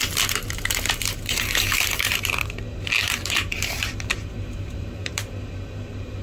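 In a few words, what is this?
plastic packet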